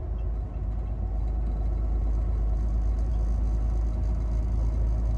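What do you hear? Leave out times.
Semi-truck engine and road noise heard from inside the cab while driving.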